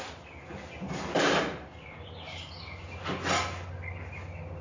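Hand tools clanking as someone rummages for an Allen socket: one sharp metallic clank about one and a half seconds in, then a softer rattle about two seconds later.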